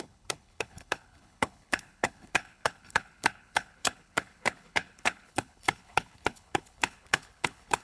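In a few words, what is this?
knife carving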